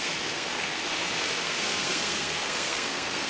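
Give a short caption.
A mountain stream running over rocks.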